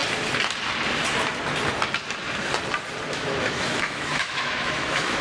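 Ice hockey play on a rink: a steady hiss of skates on the ice with scattered sharp clacks of sticks, puck and boards.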